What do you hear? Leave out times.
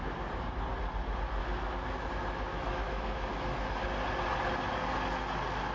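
Freight train of potash hopper wagons rolling past close by, the wheels clicking over the rail joints.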